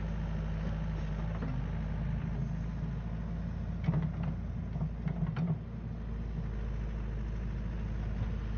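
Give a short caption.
Yanmar ViO80 9-ton excavator's diesel engine running steadily as it levels soil with its bucket.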